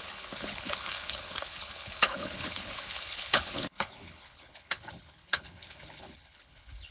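Food frying in hot oil in a pan, with sharp scrapes and knocks from stirring. The sizzle drops to a much quieter level about halfway through, with a few more knocks after.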